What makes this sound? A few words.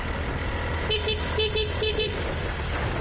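vehicle horn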